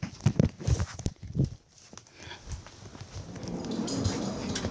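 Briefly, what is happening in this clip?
Irregular knocks and thumps from a phone being handled and carried about.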